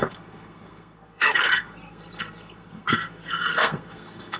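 Small metal parts clinking and rattling in the hand: the steering wheel's retaining nut and washer, just taken off the helm shaft. There are a couple of sharp clinks at the start, a longer rattle about one and a half seconds in, and more clinks around three to four seconds in.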